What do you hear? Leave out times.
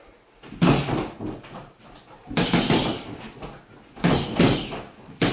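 Boxing gloves punching a Gallant freestanding punchbag with a water-filled base.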